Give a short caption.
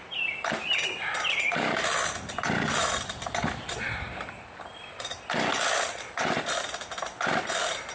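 Gas chainsaw being pull-started again and again without catching.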